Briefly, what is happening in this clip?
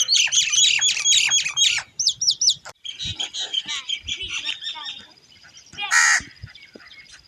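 Common mynas calling.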